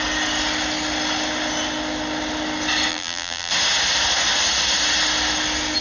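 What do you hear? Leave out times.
Steady industrial noise of an induction furnace melt shop during scrap charging: a continuous rushing hiss with a steady hum, swelling and easing slowly, and a few dull low thumps. It is heard through a computer's playback.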